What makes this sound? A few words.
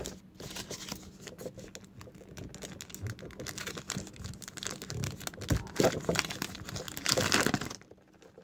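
card pack wrapper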